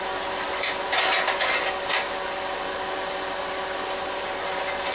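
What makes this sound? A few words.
slide projector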